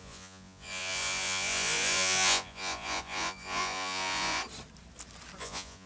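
Cordless drill running into a plywood drawer. A motor whine climbs in pitch for about a second and a half and stops sharply. A few shorter, stop-start bursts of the drill follow, then light clicks.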